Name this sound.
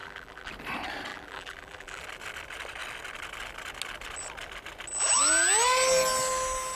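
RC plane motor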